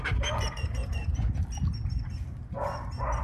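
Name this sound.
wolfdog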